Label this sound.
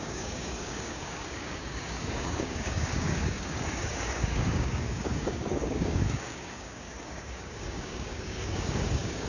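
waves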